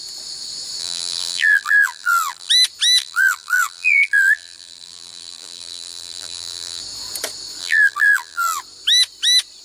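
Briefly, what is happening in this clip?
Laughingthrush singing: five bursts of loud, clear whistled notes in quick runs, each note sliding down and back up.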